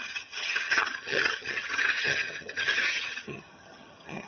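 A hand concrete finishing tool scraped in short repeated strokes over fresh concrete strewn with rock salt for a salt finish, a gritty scraping that stops about three and a half seconds in.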